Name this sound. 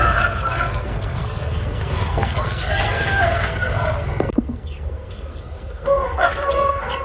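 chicken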